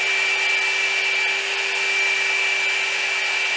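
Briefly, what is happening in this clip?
Gravity-feed spray gun spraying finish, a steady hiss of air with a steady high whine running under it.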